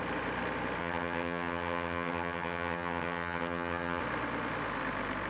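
Al-Jon Model 400 logger/baler's engine running steadily at an even, loud level.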